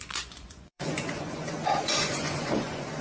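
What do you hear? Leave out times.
Soft scattered clicks and rustles as a cat bats at a feather wand toy on a wooden floor.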